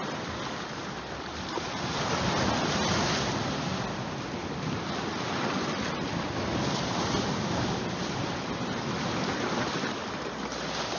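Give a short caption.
Ocean surf.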